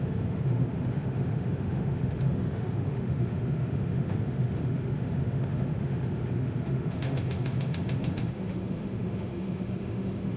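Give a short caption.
Stainless-steel kitchenware clinking and a spoon stirring in a small metal bowl, as scattered clicks over a steady low hum.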